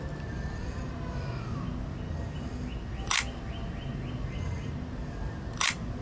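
Two sharp camera shutter clicks, about two and a half seconds apart, over a faint steady background.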